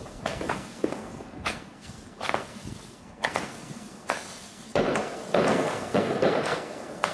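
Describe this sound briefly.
Katan 'Comets' consumer firework cake firing comet shots.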